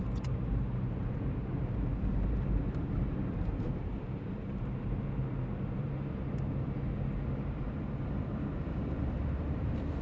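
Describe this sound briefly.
A car driving, heard from inside the cabin: a steady engine drone over tyre and road noise.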